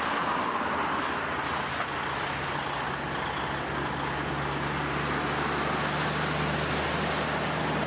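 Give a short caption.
Diesel lorries passing one after another, with engine and tyre noise over steady road traffic.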